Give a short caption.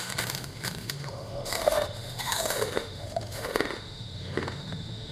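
Bites into a large white kerupuk cracker and chewing.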